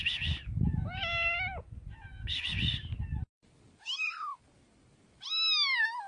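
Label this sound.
kitten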